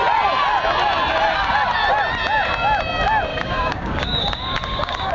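Spectators at a youth football game shouting and cheering as a ball carrier breaks into the open, with repeated excited yells. A little past three and a half seconds in, a steady high referee's whistle sounds for about a second, blowing the play dead.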